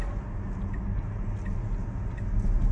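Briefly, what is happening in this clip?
Road and tyre rumble heard inside the cabin of a moving Tesla electric car.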